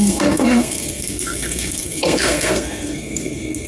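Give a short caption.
Wooden spoon stirring and scraping fried rice in a nonstick pot, with a frying hiss that swells and fades in stretches and a few sharp knocks of the spoon against the pot.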